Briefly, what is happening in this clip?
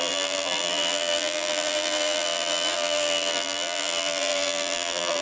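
Electric kitchen mixer running at high speed, beating muffin batter: a steady motor whine with a slightly wavering pitch.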